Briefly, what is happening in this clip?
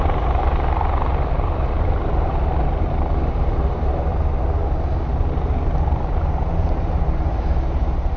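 Helicopter running with a steady heavy rotor and turbine sound.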